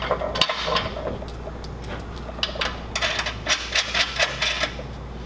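Metal clinking and rattling as the steel winch mount plate and its bolts are handled and fitted by hand against the truck's frame, in two spells of clatter.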